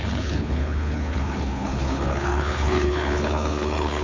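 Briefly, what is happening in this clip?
Several side-by-side UTV race engines revving on a dirt flat track, their pitch climbing and falling again and again as the machines accelerate down the straights and back off for the turns, over a steady low rumble.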